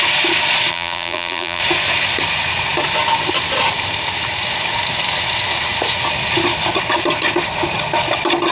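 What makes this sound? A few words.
frying food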